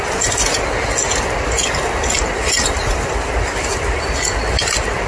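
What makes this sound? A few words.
hand trowel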